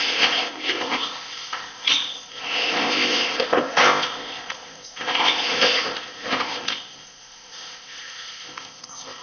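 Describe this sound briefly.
Sewer inspection camera's push cable rattling and scraping in irregular bursts as the camera is fed through a drain pipe.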